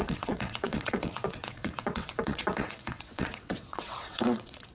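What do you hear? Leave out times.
A spoon beating thick cornmeal in a pot.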